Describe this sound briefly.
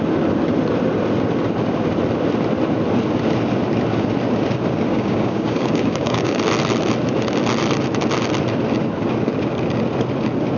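Airbus A320 cabin noise from a window seat over the wing as the airliner rolls on the ground after landing: a steady rumble of engine and wheel noise.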